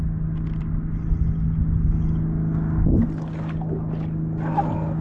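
Small Suzuki outboard motor on a kayak running at a steady speed, an even low hum. A short, loud thump comes about two and a half seconds in.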